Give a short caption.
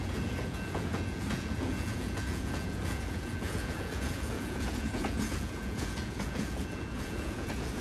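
Freight train of empty centre-beam flatcars and gondolas rolling past, with a steady low rumble and the wheels clacking over the rail joints. A steady high-pitched tone sounds over it throughout.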